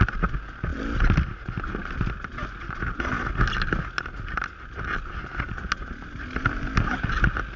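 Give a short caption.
Dirt bike engine running under way, its pitch rising and falling as the throttle is worked, with frequent sharp knocks through the ride.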